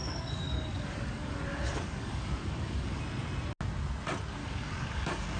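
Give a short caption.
Street traffic rumbling steadily, with a few sharp single knocks.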